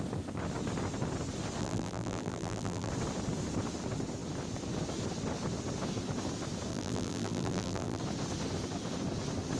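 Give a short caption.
Motorboat running at speed on a river: a steady engine drone mixed with the rush of spray and wake water and wind buffeting the microphone.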